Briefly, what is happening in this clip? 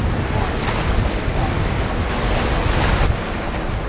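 Wind buffeting the microphone over choppy water splashing against the passing steel hull of a lake freighter.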